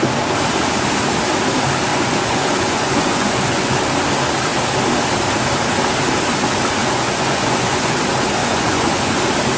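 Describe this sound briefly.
Small mountain stream splashing over a low rocky cascade into a pool: a steady, even rush of water.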